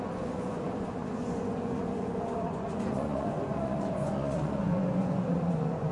Mit den Buslinien 154, 156 und 351 über 27 Stationen von der nördlichsten (Steinwerder, Alter Elbtunnel) bis zur südlichsten (Moorwerder Kinderheim) Bushaltestelle Wilhelmsburgs.